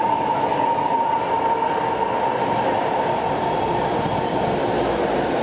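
10-car BART train pulling in along an underground station platform, a steady rumble of wheels on rail. A high whine rises slightly, holds, and fades out about two and a half seconds in.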